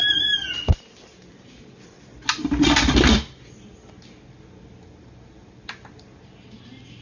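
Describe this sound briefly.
A cooker's lid being handled.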